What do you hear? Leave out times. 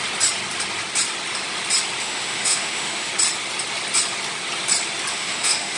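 Automatic bandsaw-blade sharpening machine running.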